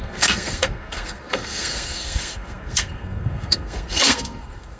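Ford F-150 Lightning's built-in tailgate step being folded out and its grab-handle pole pulled up: a few sharp plastic-and-metal clicks and clacks, the loudest a single clack about four seconds in.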